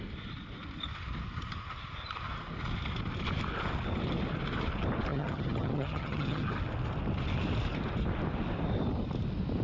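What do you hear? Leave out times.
Mountain bike riding fast down a dry dirt trail: wind buffets the camera microphone over the rolling crunch of the tyres on dirt.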